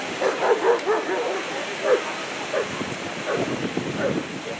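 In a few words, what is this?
dog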